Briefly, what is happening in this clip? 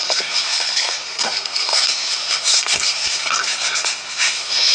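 Handling noise as a wooden loom pole is set up against iron stakes: several sharp knocks and clicks.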